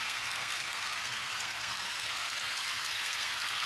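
HO scale model trains running on KATO Unitrack: a steady hiss of metal wheels rolling on the rails, growing louder near the end as a train comes closer.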